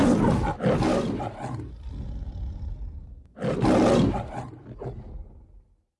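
The MGM logo's lion roaring: one roar with a quick second surge, then a second roar about three and a half seconds later that fades away.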